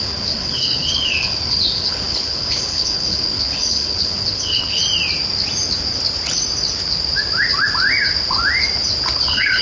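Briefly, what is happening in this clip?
Steady high-pitched insect drone.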